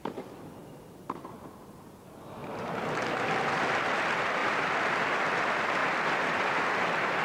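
Two sharp hits of a tennis ball on racket strings about a second apart, then a large crowd applauding, swelling in about two and a half seconds in and starting to fade near the end.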